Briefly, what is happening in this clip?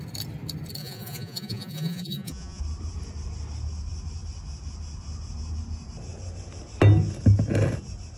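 Toothbrush scrubbing the polished metal fuel tank of a PT-1 kerosene stove over soapy water.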